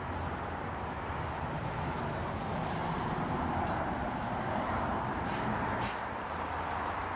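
Ford Explorer's engine idling steadily, with a few faint clicks over it.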